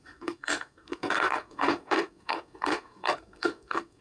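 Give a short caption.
A person biting and chewing brittle chalky clay close to the mouth, with many sharp crunches at an irregular pace.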